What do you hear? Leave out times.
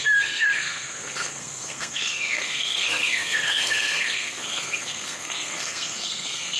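Tropical rainforest ambience: a steady high-pitched insect drone.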